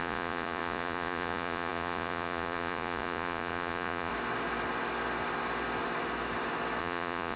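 Newman Whitney S-290-BF 36-inch planer, with its helical cutterhead and belt feed, running empty: a loud, steady machine whir that cuts off just before the end.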